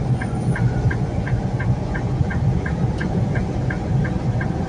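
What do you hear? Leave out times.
Semi truck's engine and road noise droning inside the cab while driving.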